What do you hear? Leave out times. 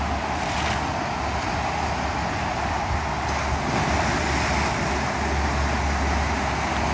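Sea waves breaking and washing in over the shore in a steady surf noise that swells and eases, with wind buffeting the microphone as a low rumble.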